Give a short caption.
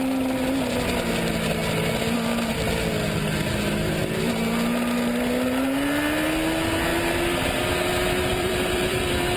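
Racing motorcycle engine running hard at high revs, heard from on board over a steady rush of wind noise. The engine note holds fairly level.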